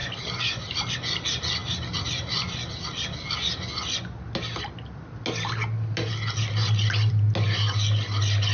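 A metal spoon stirring a liquid gelatin mixture in a mixing bowl, scraping the bowl in quick, repeated strokes. The stirring pauses briefly about halfway, then resumes with a few sharp clinks of spoon on bowl. This is the mixing of the hot and cold water into the dissolved gelatin.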